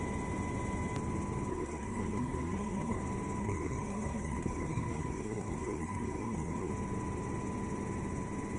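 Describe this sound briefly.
Military helicopter in flight heard from inside the cabin: the engine and rotor make a steady low rumble with a faint steady whine above it.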